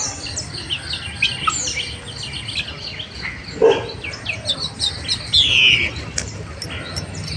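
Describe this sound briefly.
Poultry calling.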